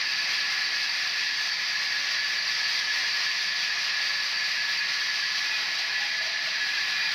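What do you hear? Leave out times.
Vertical log band saw cutting lengthwise through a log as it is fed along the table. It makes a loud, steady high hiss with a constant high-pitched tone running through it.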